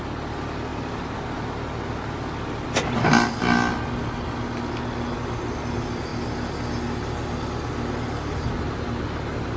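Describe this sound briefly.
2019 Goodman GSZ14 heat pump outdoor unit in its defrost cycle.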